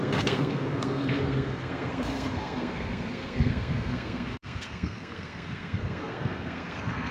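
Road traffic: a passing motor vehicle's engine hum over a steady wash of road noise. The sound cuts out for an instant a little under four and a half seconds in.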